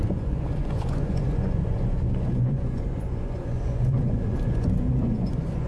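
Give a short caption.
Off-road Jeep engine running steadily at low revs.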